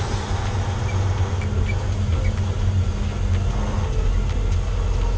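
Volvo VNX heavy-haul truck's diesel engine and road noise heard inside the cab as it drives under load: a steady low rumble.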